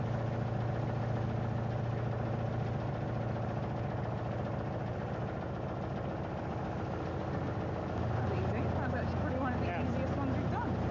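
A narrowboat's engine running steadily with a low hum, getting louder about three-quarters of the way in as it is given more throttle; voices talk over it near the end.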